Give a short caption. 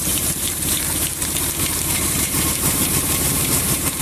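Stone grain mill running steadily, grinding cereal grain into meal: a constant hum with a steady hiss.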